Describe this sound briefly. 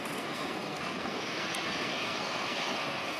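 Airbus A380-800's four jet engines at takeoff thrust, a loud, steady rumbling roar as the aircraft lifts off and climbs away.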